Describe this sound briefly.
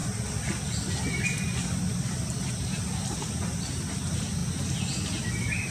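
Outdoor ambience: a steady low rumble under a thin, steady high drone.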